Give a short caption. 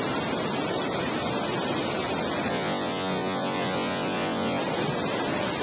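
Whitewater rapids rushing, a steady loud wash of churning water.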